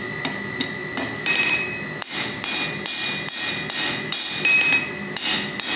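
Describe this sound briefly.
Hammer striking hot steel on an anvil in quick runs of ringing blows with short pauses between them, drawing down the taper on a forged bottle opener.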